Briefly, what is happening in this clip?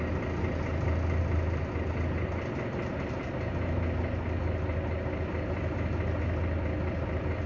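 Irisbus Citelis 12 city bus engine idling steadily at a standstill, heard from inside the passenger cabin as a steady low hum.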